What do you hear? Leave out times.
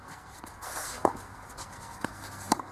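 Tennis ball rally on a clay court.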